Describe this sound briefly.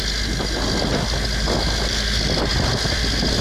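New Holland B95 backhoe loader's diesel engine working as the front bucket pushes dirt, its pitch rising and falling several times with the throttle.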